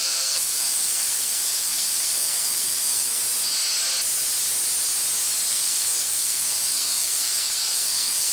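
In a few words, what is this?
angle grinder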